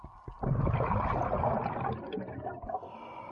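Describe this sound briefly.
Underwater ambience picked up by a submerged camera: a steady hum with scattered faint ticks and clicks.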